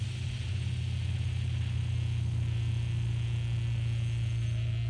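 Loud, steady low drone from a rock band's amplified instruments, with no drums or beat. A faint higher tone joins about four and a half seconds in.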